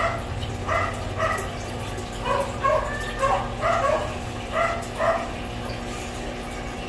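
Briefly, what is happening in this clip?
A dog whining and yipping in short, high cries that come in irregular runs.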